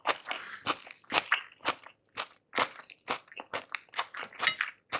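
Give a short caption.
Close-miked chewing of tahu gimbal, Semarang fried tofu with shrimp fritters and cabbage in peanut sauce, giving many short, crisp crunches.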